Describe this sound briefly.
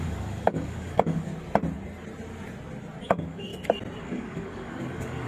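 Large knife chopping cobia into chunks, striking a wooden cutting block with six sharp knocks.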